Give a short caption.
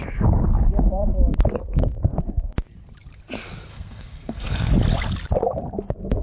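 Lake water sloshing and gurgling against a GoPro held at the waterline, muffled as waves wash over the camera, in irregular surges with a few brief dropouts.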